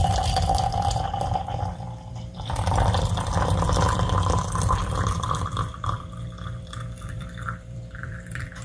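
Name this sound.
water pouring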